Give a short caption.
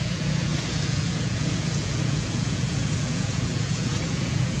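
Steady low hum of road traffic, a vehicle engine running, slowly growing a little louder.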